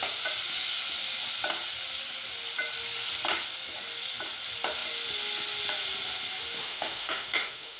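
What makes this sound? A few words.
frying onions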